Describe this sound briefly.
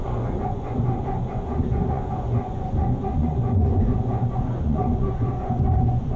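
Berlin S-Bahn class 485 electric train heard from inside the car, running and slowing to a stop: a steady rumble with a whine that slowly falls in pitch.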